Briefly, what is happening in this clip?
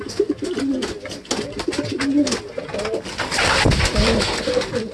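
Racing pigeons cooing repeatedly in a loft.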